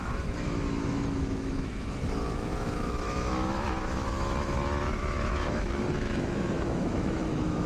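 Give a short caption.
Aprilia Tuono V4 engine heard from on the bike, revving up and down over and over as it accelerates hard, shifts and backs off through a run of curves.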